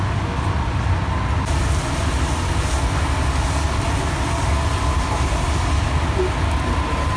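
Steady noise of a commercial kitchen: a loud low rumble with a faint steady whine, joined about two seconds in by a hiss, as from the kitchen's extraction and the gas-fired char grill with burger patties on it.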